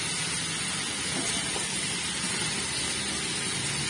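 Steady sizzling hiss of native chicken pieces frying in an open pan on a gas stove.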